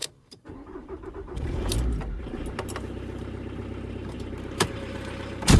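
VW T4 Transporter diesel engine started with the key after the glow plugs have preheated: a few clicks, then it cranks and catches about two seconds in and settles into a steady idle. A sharp knock near the end is the loudest sound.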